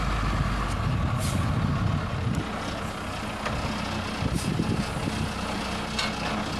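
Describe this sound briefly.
International DT466 7.6-litre inline-six turbo diesel of a dump truck running steadily while the dump bed is lowered.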